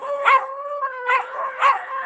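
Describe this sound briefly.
Two West Highland white terriers howling together: long wavering howls overlapping.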